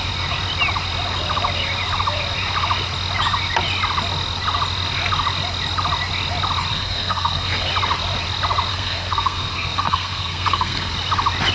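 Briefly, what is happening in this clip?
Waterside wildlife chorus: many short, rapidly repeated chirping calls over a steady high insect buzz and a low hum, with a few sharp clicks.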